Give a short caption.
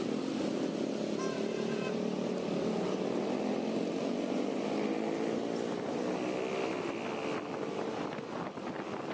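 Honda ADV 160 scooter's single-cylinder engine running while riding in traffic.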